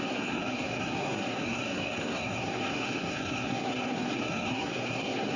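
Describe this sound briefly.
A CNC-controlled mill/drill runs steadily while its small end mill cuts a pie-shaped groove into quarter-inch aluminium plate. The spindle motor and cut give an even, unbroken machine sound with several steady tones and no pauses or changes in pitch.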